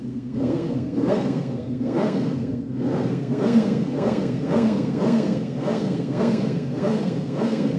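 Benelli 600i's 600 cc inline-four engine with an aftermarket SC-Project exhaust, revved in quick throttle blips about twice a second, the pitch rising and falling with each blip.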